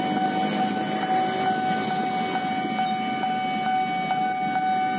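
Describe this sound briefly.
Railway level-crossing warning alarm sounding as one unbroken high tone, over a low rumble of engines.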